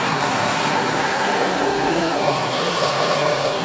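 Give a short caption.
A 4x4 pickup truck's engine running at high revs under heavy load as it pulls a weight-transfer sled down a dirt track.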